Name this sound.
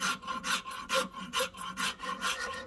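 file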